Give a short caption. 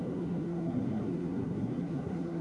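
Steady drone of an airliner's engines in flight heard inside the cabin: an even rushing noise over a constant low hum.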